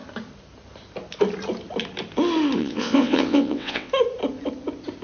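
A few faint clicks, then a woman's voice in short, soft laughs and wordless vocal sounds.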